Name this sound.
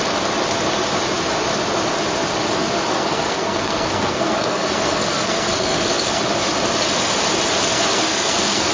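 frying food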